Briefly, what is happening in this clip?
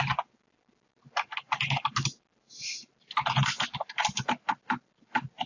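Computer keyboard being typed on in three quick runs of keystrokes.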